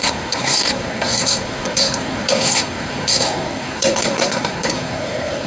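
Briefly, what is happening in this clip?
A spoon stirring and scraping food frying in a large aluminium pot over a portable gas burner, with irregular clicks against the pot and sizzling throughout.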